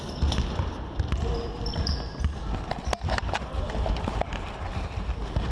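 Basketballs bouncing on a sports-hall floor during a basketball warmup, with irregular thumps and a few sharper knocks about halfway through.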